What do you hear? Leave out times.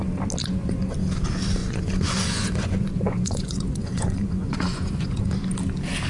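Close-miked chewing and biting of a mouthful of food, with wet mouth clicks and smacks scattered through, and a fork scooping from a styrofoam takeout container. A steady low hum runs underneath.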